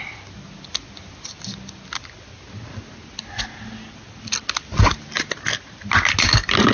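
Hard plastic toys being handled: a plastic toy car and plastic surprise eggs clicking and rattling in the hands, with a cluster of louder clicks and scrapes in the last few seconds.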